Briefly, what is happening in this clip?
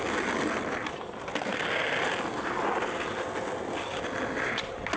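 Skateboard wheels rolling on pavement with a steady, gritty rumble.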